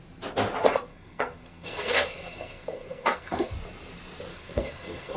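A few clinks of a metal bowl, then about two seconds in tap water starts running into a metal bowl of peeled garlic cloves being rinsed, with knocks and clinks of the bowl throughout.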